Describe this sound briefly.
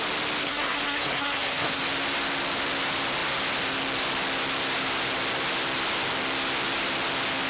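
Great Planes Cosmic Wind RC model plane in flight, heard from on board: its OS 95V glow engine running steadily under loud rushing wind noise.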